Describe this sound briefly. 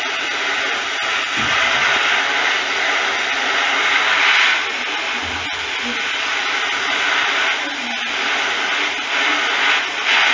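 Airbrush spraying black primer: a steady hiss of compressed air whose level rises and falls a little as the spraying goes on.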